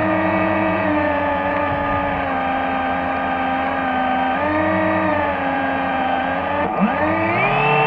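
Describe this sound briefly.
RC submarine's electric drive motor whining steadily, its pitch stepping up and down with throttle several times.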